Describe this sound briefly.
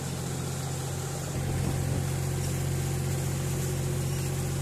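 John Deere 5045 tractor's three-cylinder diesel engine running steadily at a constant speed while the tractor is driven.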